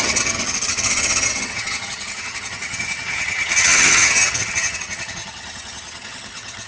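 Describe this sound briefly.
1993 Suzuki RF400's inline-four engine, with 76,000 km on it, idling and being revved.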